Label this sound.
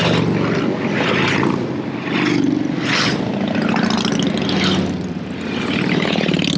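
motorcycle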